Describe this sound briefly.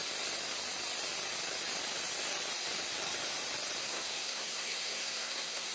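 Vintage steam locomotive venting steam.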